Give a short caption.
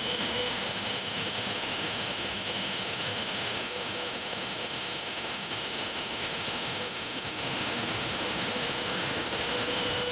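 Banbury mixer compounding line running: loud, steady industrial machine noise with a constant whine on top.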